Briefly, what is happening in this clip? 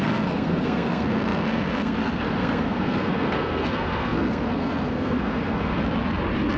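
Two Blue Angels F/A-18 jets passing overhead in formation: loud, steady jet engine noise.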